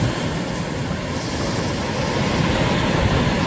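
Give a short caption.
Heavy surf breaking against concrete tetrapod breakwater blocks: a continuous low rumbling roar of waves and spray.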